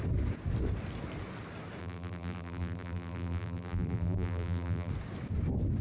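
Heavy rain pouring down in a storm with strong wind, a steady hiss of rain with low rumbling gusts buffeting the microphone near the start, about three and a half seconds in and again near the end.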